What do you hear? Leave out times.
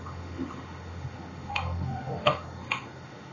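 Computer mouse clicking: a handful of short, sharp clicks at irregular intervals, with a faint low hum underneath.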